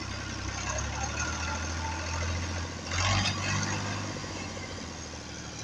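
Ghazi 480 tractor's three-cylinder diesel engine running steadily under load as it pulls a ridger blade through dry soil, with a brief louder rush of noise about halfway through.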